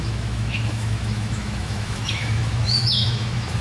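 A few short bird chirps, one falling in pitch, over a steady low hum.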